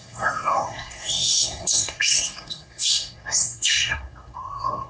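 Baby macaque crying: a run of shrill, falling screeches from about a second in, lasting some three seconds, with fainter short cries near the end.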